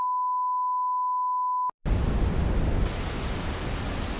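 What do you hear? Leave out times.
A steady 1 kHz line-up tone.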